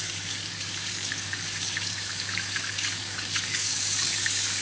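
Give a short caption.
Water running from a sink tap, with hands and forearms being washed under the stream.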